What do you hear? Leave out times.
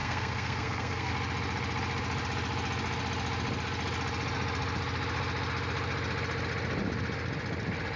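Drill rig's engine running steadily.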